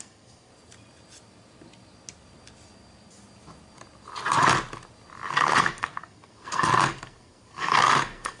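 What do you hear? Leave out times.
Hand-cranked plastic egg spinner whirring as its crank turns a raw egg in its shell to mix the yolk and white.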